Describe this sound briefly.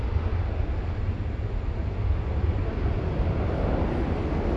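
Jet engines of a Boeing 777-200 running at low thrust as the airliner turns and moves away along the runway.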